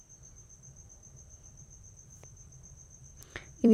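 A steady, high-pitched insect trill, finely pulsing without a break, over a faint low background hum.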